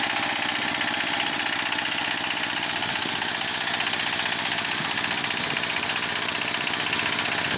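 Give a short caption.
ZUBR 12 hp walk-behind tractor's single-cylinder diesel engine running steadily under load while its rear rotary tiller churns the soil.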